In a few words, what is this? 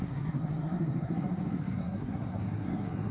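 bus engine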